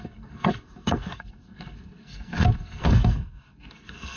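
A few short sharp knocks and clunks as a Shurflo RV water pump is handled during its replacement, the loudest about two and a half and three seconds in.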